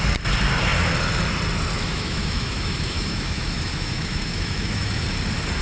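Small 12 V DC lift motor of a mini electric stacker running steadily as it raises the fork platform at its slow first speed. There is a brief dip in the sound about half a second in.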